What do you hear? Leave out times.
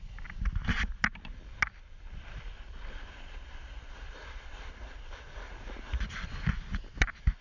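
Snowboards sliding and scraping over packed snow at speed, a continuous hiss with a low rumble and scattered sharp knocks.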